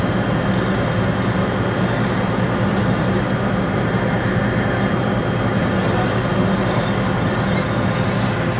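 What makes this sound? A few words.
microwave digester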